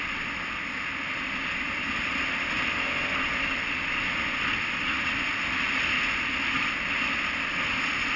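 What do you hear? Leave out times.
KTM 990 Adventure's V-twin engine running steadily at cruising speed, mostly buried under a constant wash of wind noise on a helmet-mounted camera.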